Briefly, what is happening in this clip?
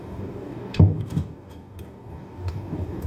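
Wine poured from a glass bottle into a stemmed wine glass, with sharp clicks and knocks of glass set down on a stone countertop.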